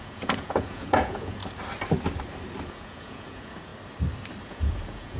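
Small sharp clicks and taps of a screwdriver working the screw of a plastic screw-terminal DC barrel-jack adapter, the loudest about a second in. Later come soft, dull handling bumps as the wire is pushed into the terminal by hand.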